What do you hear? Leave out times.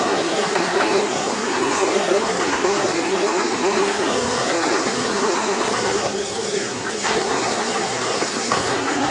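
Automated battery-cell assembly line machinery running: a steady machine hum with one held tone over a dense mechanical noise.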